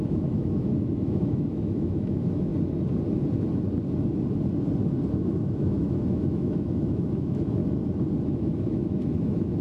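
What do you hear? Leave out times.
Jet airliner at takeoff power, heard from inside the passenger cabin: a loud, steady, low rumble of engines and airflow through the takeoff and initial climb.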